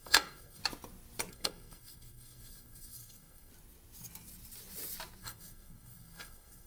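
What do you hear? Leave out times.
Rubber serpentine belt being worked by gloved hands onto the engine's pulleys.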